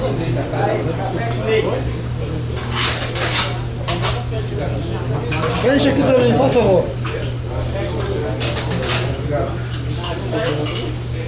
R. Frei Caneca - Consolação, São Paulo - SP, 01307-003, Brasil - Padaria na Rua Frei Caneca
#soundscape #paisagemsonora #padaria #bakery #saopaulo #sp #brazil #brasil